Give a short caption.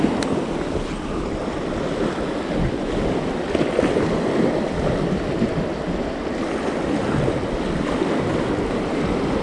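Sea surf washing steadily over a shallow reef, an even rushing wash that swells and eases a little, with two faint clicks.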